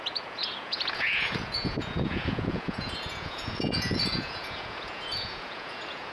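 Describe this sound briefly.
Wild garden birds calling over a faint steady hiss: two louder calls.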